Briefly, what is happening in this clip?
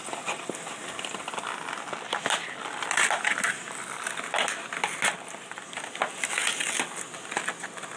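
Cardboard toy box being pried open and torn by hand: irregular sharp crackles and crinkling of cardboard and paper.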